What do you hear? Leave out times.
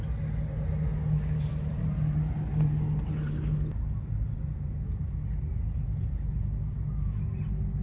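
Outdoor insect and bird ambience: a steady high-pitched insect drone.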